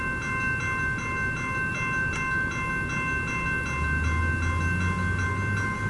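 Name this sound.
crossing bell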